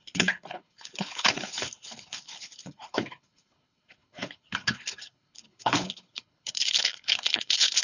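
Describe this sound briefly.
A foil trading-card pack wrapper being torn open and crumpled by gloved hands.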